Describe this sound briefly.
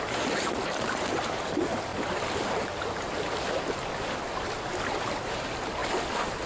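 Small waves lapping at a lakeshore under a steady outdoor hush, with scattered small clicks and rustles of a backpack being handled.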